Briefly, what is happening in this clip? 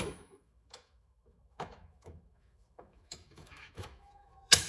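Metal tools clicking and clanking in short bursts, with single knocks between them, as a wrench turns the screw of a C-clamp ball joint press to force a ball joint out of a control arm.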